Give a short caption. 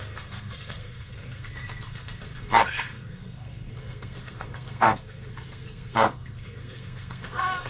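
Birds calling.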